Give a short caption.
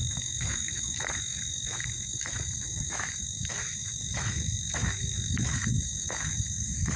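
Steady high-pitched chorus of crickets or other singing insects.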